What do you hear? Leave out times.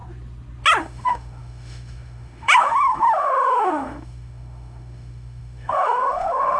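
Puppy whining and crying: high whines that rise and fall in pitch, and runs of short, quickly repeated cries.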